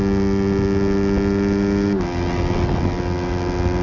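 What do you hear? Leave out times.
Yamaha R3's parallel-twin engine running hard at high revs under race load, its pitch steady and slowly climbing.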